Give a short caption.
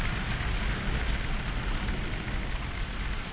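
Steady road and wind noise inside a moving car.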